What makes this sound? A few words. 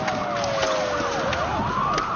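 siren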